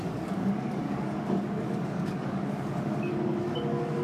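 City bus engine and drivetrain heard from inside the cabin as the bus pulls away from a stop and accelerates: a steady low hum, with a whine that steps up in pitch over the last second or so.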